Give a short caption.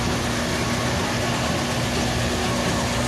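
Steady machine hum over a constant broad hiss, even throughout, like a running fan or air-conditioning unit.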